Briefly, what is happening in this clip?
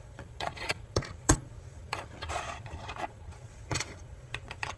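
Small plastic toy parts being handled, making a run of irregular light clicks and taps against each other and the countertop.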